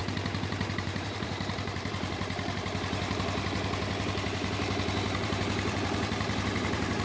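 A homemade single-cylinder stationary diesel engine running steadily, its firing strokes making a rapid, even chugging.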